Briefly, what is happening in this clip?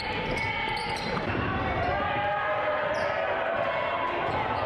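A basketball bouncing on a hardwood gym floor during a game, amid steady, indistinct voices of players and spectators.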